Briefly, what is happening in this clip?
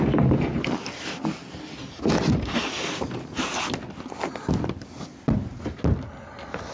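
Irregular knocks, thumps and rustling as an electrical outlet is worked through a square cutout in a plywood wall panel by gloved hands.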